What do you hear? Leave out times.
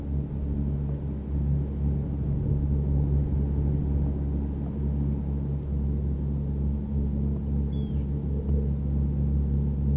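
Steady low rumble of a Víkingur 1135 fishing boat's Yanmar diesel engine running at speed.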